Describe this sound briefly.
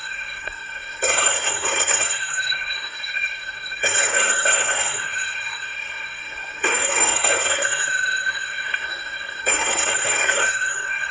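Telephone bell ringing.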